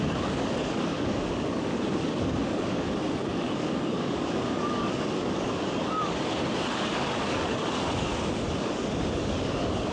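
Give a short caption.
Ocean surf breaking and washing onto the beach in a steady rush that swells and ebbs.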